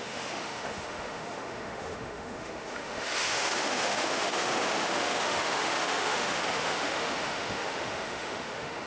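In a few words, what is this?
ocean waves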